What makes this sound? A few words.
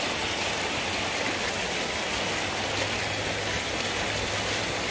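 creek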